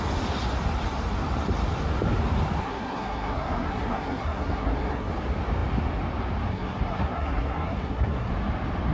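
Rolls-Royce Trent XWB turbofans of an Airbus A350-941 landing: a steady jet rumble, heaviest in the deep bass.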